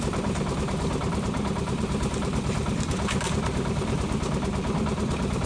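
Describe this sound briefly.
Diesel engine of a concrete mixer running steadily at a constant speed, with a few short sharp knocks now and then.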